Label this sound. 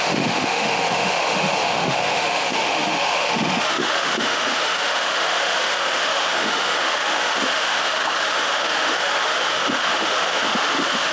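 background noise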